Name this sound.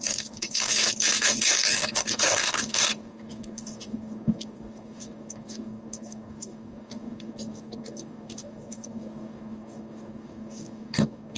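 plastic wrapper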